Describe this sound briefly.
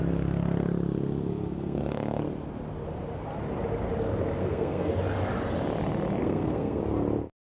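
Motorcycle and car engines in traffic alongside a bicycle on a fast downhill, over a dense rumble of wind on the camera microphone.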